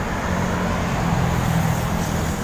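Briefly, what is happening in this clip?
Steady low outdoor rumble, like distant traffic or wind on the microphone.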